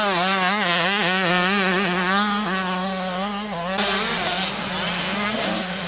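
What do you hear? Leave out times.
85cc two-stroke motocross bikes racing, their engines revving up and down as the riders work the throttle through the corners.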